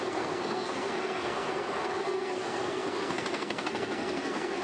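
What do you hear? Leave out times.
BNSF intermodal freight train rolling past at a steady speed: the wheels of its trailer-carrying flatcars and double-stack well cars running on the rails, with a steady rumble, a constant hum and a clickety-clack over the joints.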